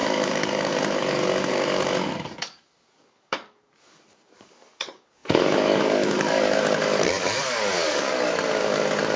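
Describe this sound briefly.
Sachs-Dolmar 105 two-stroke chainsaw running, its pitch briefly dipping and rising.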